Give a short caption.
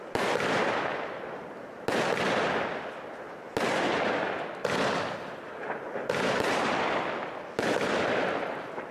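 Steffes-Ollig 25-shot, 25 mm fireworks cake.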